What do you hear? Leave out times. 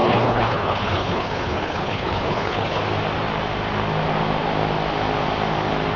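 Walter M601 turboprop of a Turbine Legend kit plane running at taxi power, with its three-bladed propeller turning.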